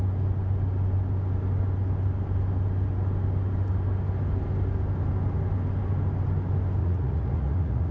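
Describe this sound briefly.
Steady low in-cabin drone of a 2006 Honda Civic Si at highway cruise, about 60–65 mph: its K20Z3 four-cylinder engine and exhaust humming under tyre and road noise, with no revving or shifting.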